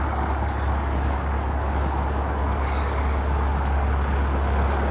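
Outdoor ambience: a steady low rumble, with a couple of faint, short bird chirps about a second and three seconds in.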